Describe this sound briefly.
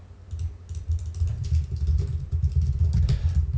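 Typing on a computer keyboard: a run of irregular keystrokes, each a short click with a low thud.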